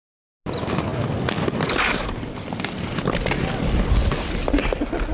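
Aggressive inline skates on concrete: wheels rolling with sharp clacks of frames and landings, and a short scraping grind about one and a half seconds in. The sound cuts out completely for a moment at the start.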